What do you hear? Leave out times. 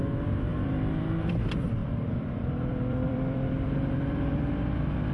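Turbocharged inline-six BMW 335i engine heard from inside its cabin during a full-throttle roll race, with road and wind noise.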